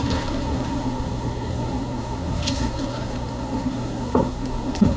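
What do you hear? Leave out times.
Kitchen prep knocks on a wooden cutting board.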